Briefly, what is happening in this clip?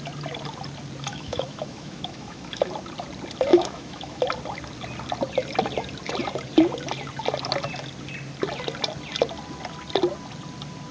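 A thin stream of water pouring into a body of water, with a steady splashing trickle and many quick, irregular bubbly plinks as bubbles form and burst.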